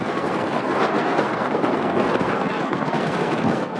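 Jet aircraft engines roaring with a rough, crackling edge.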